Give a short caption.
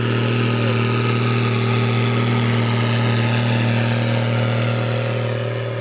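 Case IH 1455 XL tractor's six-cylinder diesel running hard through a stainless straight-pipe exhaust, pulling a subsoiler deep in the ground.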